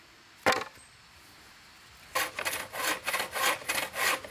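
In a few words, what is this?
hand saw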